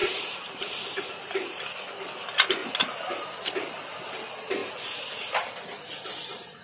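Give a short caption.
Butterfly-chair frame tubes and their cross-shaped joint piece being handled and fitted together: scattered light knocks and clicks.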